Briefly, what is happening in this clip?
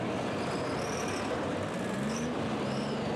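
Diesel pickup truck engine running flat out under load as the truck drags a pulling sled through dirt.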